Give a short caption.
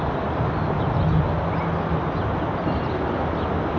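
Outdoor ambience: a steady rush of wind and distant background noise with scattered short bird chirps.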